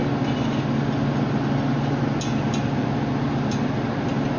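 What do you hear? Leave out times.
Light clinks of thin steel sculpture parts and a TIG torch being handled and fitted together, scattered irregularly over a steady machine hum.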